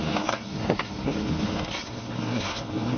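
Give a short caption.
Small fishing boat's engine running steadily under wind and sea noise, with a few sharp knocks as a loaded king crab pot is swung aboard over the rail.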